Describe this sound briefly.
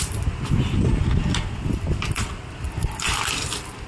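Plastic courier mailer bag crackling and rustling as it is handled and pulled off a small boxed product, with a few sharper crackles over a low rumble.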